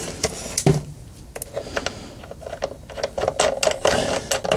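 Small clicks and ticks of coil-retention thumb screws being screwed by hand into the head of a mini induction heater, with one sharp knock about a second in and a quick run of ticking from about three seconds on.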